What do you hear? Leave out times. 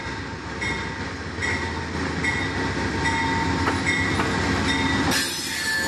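A GE P42DC diesel locomotive approaching and rolling past.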